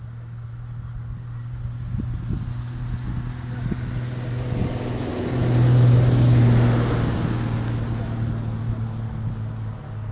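A motor vehicle passing by, its engine and road noise building to a peak about five and a half to six and a half seconds in and then fading, over a steady low hum.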